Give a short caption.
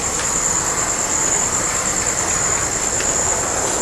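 Crickets chirping in one steady, high-pitched trill that pulses slightly, over a low background hiss with a few faint clicks.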